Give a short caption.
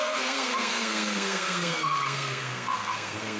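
A racing hatchback's engine revving hard through a cone slalom. Its pitch climbs and drops again and again as the driver accelerates and lifts between the gates, with tyres squealing at times.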